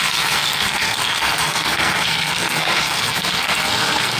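Masala-coated catla fish pieces frying in hot oil in a metal pan, a steady sizzle.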